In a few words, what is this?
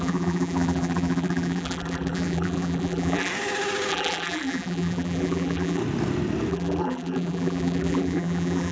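motorcycle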